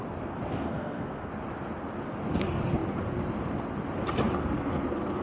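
Electric unicycle rolling over a gravel path: a steady rush of wind on the microphone and tyre noise, with two short clicks around the middle.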